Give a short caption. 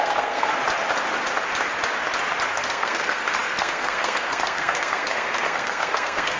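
Audience applauding steadily, a dense crowd of hand claps that goes on without a break.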